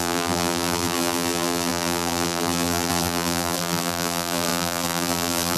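River rapids rushing over rocks: a steady, unbroken roar of churning white water.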